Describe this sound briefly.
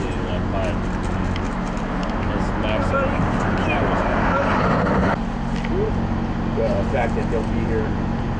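Steady low hum of an idling engine, with faint distant voices and a few clicks.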